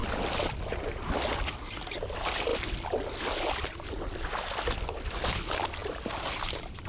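Irregular splashing and swishing of shallow, grassy water as a hooked northern snakehead is dragged through it toward the bank, over a low wind rumble on the microphone.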